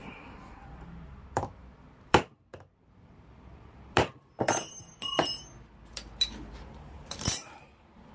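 Hammer blows on the flywheel of a Honda CB250 engine while it is levered from behind, knocking it off without a puller: about six sharp metal strikes, the loudest about two and a half seconds in, with clinks and ringing metal around the middle.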